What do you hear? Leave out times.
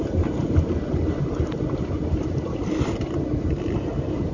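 A motorboat's engine running low and steady while the boat moves slowly, mixed with wind rumbling on the microphone.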